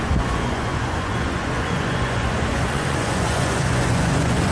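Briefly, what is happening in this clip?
Steady street traffic.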